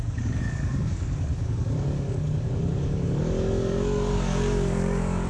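Off-road vehicle engines: an ATV idling as another ATV and then a sport side-by-side UTV drive slowly past close by. About three and a half seconds in, the side-by-side's engine gets louder as it passes.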